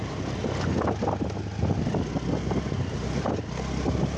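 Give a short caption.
A short horn toot.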